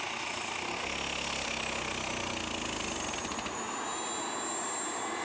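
Mini-class pulling tractor's engine running flat out as it hauls the pulling sled down the track, a loud steady noise with a high whine over it that rises a little in pitch about three and a half seconds in.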